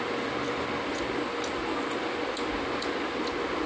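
Eating sounds of rice and fish head curry eaten by hand: small wet clicks, about two a second, over a steady hiss with a faint hum.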